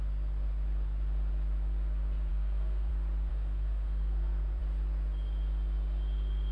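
Loud, steady electrical mains hum: a low drone with a ladder of overtones above it. A faint high whine joins it about two-thirds of the way in.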